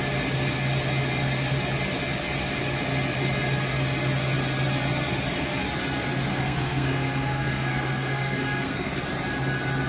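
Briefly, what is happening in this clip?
Steady low hum of a powered-up Mazak Nexus 510C CNC vertical machining center idling, a constant drone with faint higher tones and no cutting or distinct strokes.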